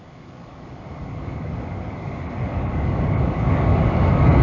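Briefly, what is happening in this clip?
Jet aircraft approaching and passing low overhead.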